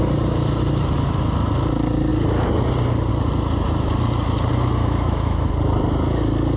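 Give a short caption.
KTM 525 XC quad's single-cylinder four-stroke engine running under way at a steady pace.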